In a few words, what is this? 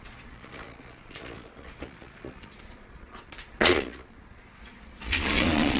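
shower door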